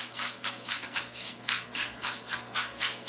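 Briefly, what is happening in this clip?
Hand-twisted seasoning grinder, a salt and pepper mill, grinding in quick back-and-forth twists.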